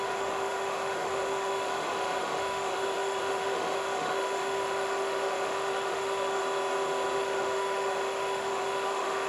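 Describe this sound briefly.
Vertical milling machine running at a steady spindle speed, a constant hum with several pitched tones from its motor and head, turning an edge finder with no cutting going on.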